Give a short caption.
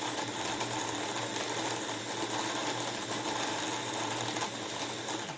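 Philips Walita Mix 400 W hand blender running its chopper attachment to chop onion, in two long bursts.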